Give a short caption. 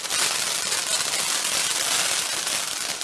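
Chinook fireworks cake firing.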